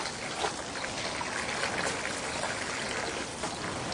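Tap water running steadily and splashing into a basin, with two light knocks in the first second.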